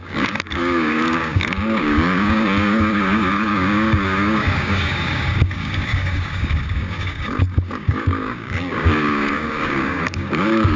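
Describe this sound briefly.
Motocross bike's engine heard from on board, revving up and falling away again and again as the rider accelerates, shifts and backs off around the track, with frequent dull knocks in the low end.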